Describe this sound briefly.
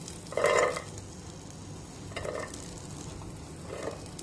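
Chopped vegetables (carrot and bean pieces) tipped by hand into an empty nonstick pot, landing in three rattling clatters.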